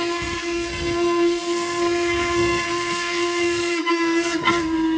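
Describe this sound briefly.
Steam locomotive chime whistle sounding several notes at once in long blasts.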